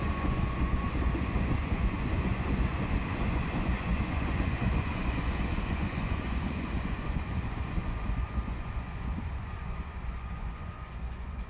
羅東林業文化園區, Yilan County - in the Park
in the Park, Birdsong sound